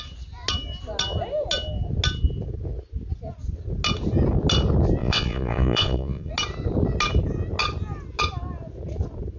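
Hammer blows ringing on metal, nearly two a second, in two runs with a short pause between them.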